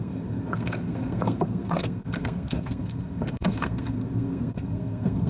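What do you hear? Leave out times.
Handling noise of small plastic toy figures being moved by hand: scattered light clicks and taps of plastic on the tabletop and set.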